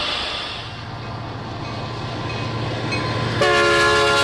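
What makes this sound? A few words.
train horn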